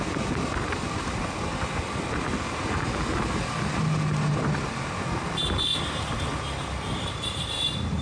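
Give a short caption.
Yamaha R15's 155 cc single-cylinder engine running as the bike is ridden slowly in traffic, its note rising and falling with the throttle, mixed with the sound of other motorcycles riding alongside.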